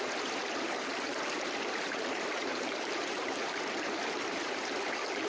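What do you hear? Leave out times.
Brook running steadily: a continuous, even rush of flowing water.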